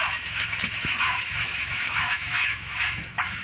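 Rice grains being stirred and swept around a hot clay pot with a bundle of thin sticks during puffed-rice roasting: a scratchy rustle full of small crackles, over a low steady hum.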